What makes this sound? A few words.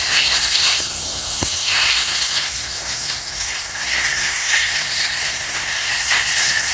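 water jet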